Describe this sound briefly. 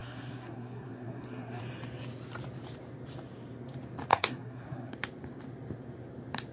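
Handling of a plastic DVD case and its paper guide: light rustling and a few sharp plastic clicks.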